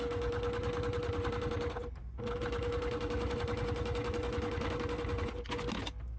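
Brother PQ1500SL straight-stitch sewing machine running fast while topstitching: a steady motor whine over rapid needle strokes. It stops briefly about two seconds in, runs again for about three more seconds, and ends with a short sharp clatter.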